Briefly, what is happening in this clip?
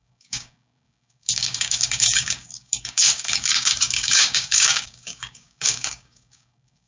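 A trading-card pack wrapper being torn open and crinkled.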